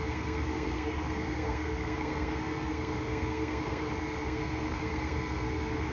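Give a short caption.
Diesel railcar train pulling into a station and slowing past at close range. Its wheels and brakes squeal.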